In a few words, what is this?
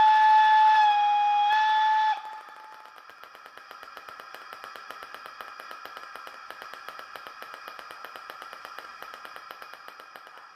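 model locomotive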